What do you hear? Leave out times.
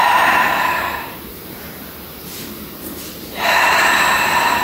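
A woman breathing audibly through the mouth.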